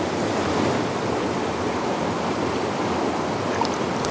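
Small stream running steadily over a shallow bed, with a few faint splashes near the end as a hand-held brown trout is eased back into the water.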